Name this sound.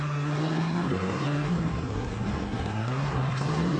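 snowmobile engine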